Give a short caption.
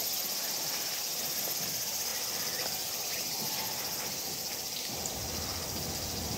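Footsteps crunching on a gravel path, with a steady high-pitched insect chorus going throughout.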